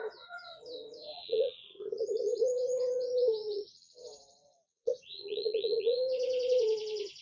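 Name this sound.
dove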